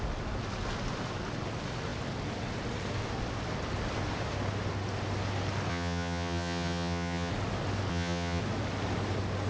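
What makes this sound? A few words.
boat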